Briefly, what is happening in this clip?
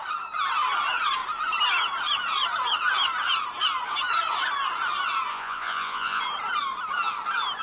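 A large flock of seagulls calling, many short overlapping cries and squawks at once.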